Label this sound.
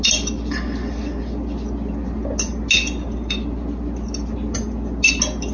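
spoon and jar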